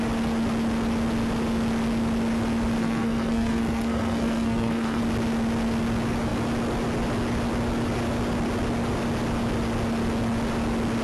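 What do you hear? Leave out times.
Multiplex Cularis model glider in flight, heard from its onboard camera: loud wind rush over the microphone.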